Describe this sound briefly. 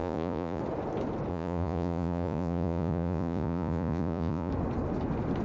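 Wood logs burning in a fireplace: a steady low rumble of flames with scattered sharp crackles and pops.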